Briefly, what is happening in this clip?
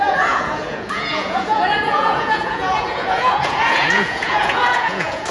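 Overlapping voices of spectators and corners in a large, echoing hall, shouting and chattering during a boxing bout.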